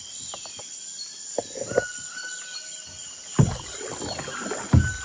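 Double-bladed paddle dipping into a slow creek beside a plastic kayak: a few splashing strokes with light knocks, the loudest about three and a half seconds in. Behind them the rainforest keeps up steady chirps and whistles from its animals.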